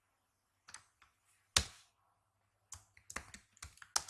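Computer keyboard keys clicking as code is typed: a couple of separate keystrokes, then a quick run of presses near the end. A faint steady low hum lies underneath.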